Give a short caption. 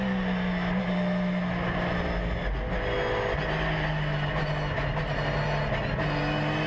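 Porsche 911 GT3 R race car's naturally aspirated flat-six, heard from inside the cockpit under hard driving. The engine note climbs steadily and drops sharply again and again, about half a dozen times, as the car changes gear and lifts off.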